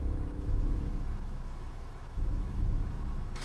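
Uneven low rumbling background noise, with a short burst of hiss near the end.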